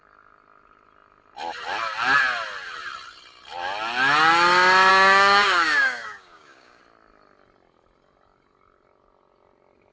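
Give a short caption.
Two-stroke Stihl top-handle chainsaw idling between short bursts of throttle, the pitch climbing each time it revs.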